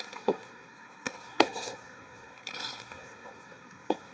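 Aerial firework shells bursting: four sharp bangs spread over a few seconds, the loudest about one and a half seconds in.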